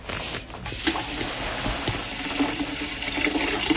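Water running from a tap into a sink, a steady rush that starts about a second in.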